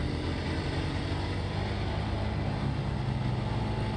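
Tuned Deutz 4006 tractor's air-cooled three-cylinder diesel running steadily under load while pulling a loaded silage wagon.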